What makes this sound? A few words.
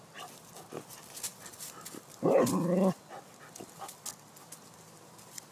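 dog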